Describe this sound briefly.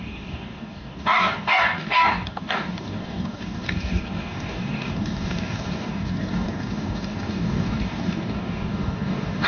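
A dog barking in quick runs of three or four barks.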